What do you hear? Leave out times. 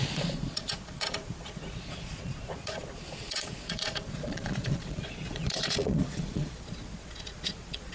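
Metal drive parts being handled and fitted together by hand: scattered small clicks and knocks as the worm drive unit, shaft and bearing block are put together, with brief handling rustles.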